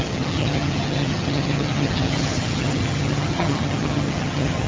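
High-pressure gas burner under a wok running steadily. About two seconds in a brighter sizzling hiss starts up as food hits the hot wok, and a metal ladle clinks against the wok a couple of times.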